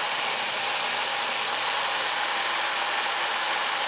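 Old Craftsman variable-speed drill running steadily at speed, loud, spinning a small brass model flyball governor through a length of fuel line so its balls swing out.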